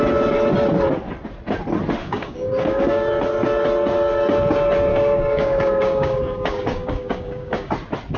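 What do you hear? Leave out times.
The chime whistle of steam locomotive Reading & Northern 425 blowing a series of long and short blasts, several notes sounding together with the pitch sagging slightly as each long blast ends. The long-long-short-long run is the grade-crossing signal. Clickety-clack of the wheels on the rail joints goes on underneath.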